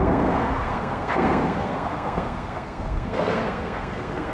Inside a horse stable. The sound of the horse hooves on the stone pavement and their snorting. In the distance some horse keepers talking while cleaning the floor and a stable.
Hosingen, Pferdestall
In einem Pferdestall. Das Geräusch von Pferdehufen auf dem Steinboden und ihr Schnauben. In der Ferne einige Pferdepfleger, die sich unterhalten, während sie den Boden und einen Stall sauber machen.
Hosingen, étable à chevaux
A l’intérieur d’une étable à chevaux. Le bruit des sabots des chevaux sur le sol en pierre et leur hennissement. Un peu plus loin, des palefreniers discutent en nettoyant le sol et une étable.